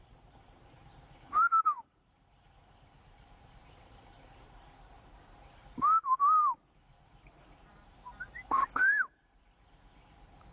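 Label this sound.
gaur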